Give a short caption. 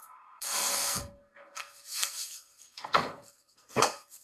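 Kitchen clatter as kittens' food is prepared: a series of knocks and clicks.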